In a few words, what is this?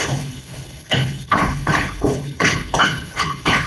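utensil on pot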